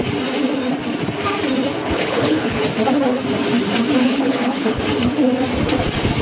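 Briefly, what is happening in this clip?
Bernina Railway train running, heard from a coach window: continuous rumble of wheels on rail.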